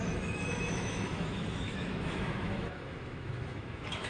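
Industrial bakery conveyor oven and its wire-mesh belt running: a steady mechanical rumble with a rattling hiss, dropping slightly in level about three seconds in.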